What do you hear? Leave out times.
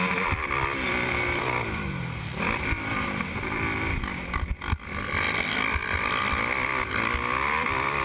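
Racing quad (ATV) engine revving hard, its pitch climbing and falling again and again as the rider accelerates and backs off around the track, heard close up from the rider's helmet. The engine sound drops out sharply and briefly a few times.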